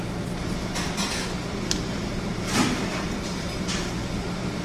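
Steady low hum of a restaurant kitchen's air conditioning, with a few light clicks and knocks as small seasoning cups are handled on a stainless steel counter.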